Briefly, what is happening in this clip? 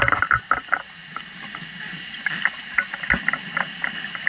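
Underwater sound through a camera housing.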